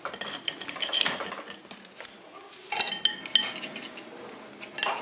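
Knife and fork clinking and scraping against ceramic plates as cooked meat is cut off the bone, in irregular short clicks that grow busier in the second half.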